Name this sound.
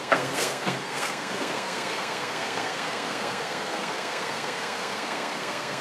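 footsteps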